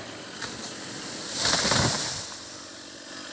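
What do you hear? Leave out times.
Stihl MS 460 two-stroke chainsaw revving up and cutting, its engine pitch wavering up and down under load.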